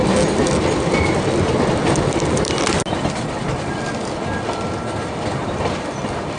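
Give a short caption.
Tourist train rolling along the track.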